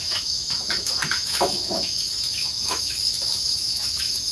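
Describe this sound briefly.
Night-time insect chorus: a steady, high, even chirring that carries on throughout. Scattered small clicks and knocks sit over it.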